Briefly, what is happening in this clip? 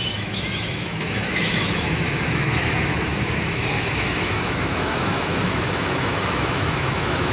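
Steady low rumble of background noise.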